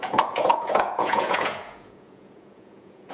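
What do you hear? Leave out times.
Plastic sport-stacking cups clattering rapidly against each other and the mat as 3-3-3 stacks are built up and taken down.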